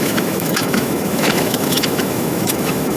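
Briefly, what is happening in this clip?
Scattered light clicks and taps of small plastic headset parts and a hand tool being handled, over a steady hiss.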